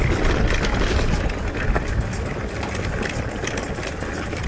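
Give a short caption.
Wind buffeting an action camera's microphone as an e-mountain bike rides over a rough trail, with tyre rumble and the bike rattling and clicking over stones.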